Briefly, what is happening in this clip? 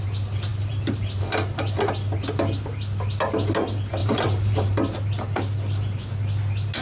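Irregular metallic clinks and taps, as of hand tools on metal parts, over a steady low hum.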